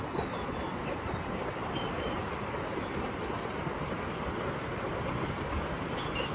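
Steady rushing outdoor noise, with a few faint high chirps now and then.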